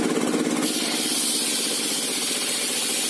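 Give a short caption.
Diesel engine driving a homemade circular-saw table, running steadily with a dense knocking drone.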